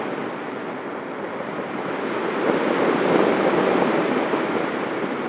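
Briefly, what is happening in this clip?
Air rushing over an ASW 19 sailplane's wing and the camera mounted on it in gliding flight, a steady wind noise that swells and eases with the airflow.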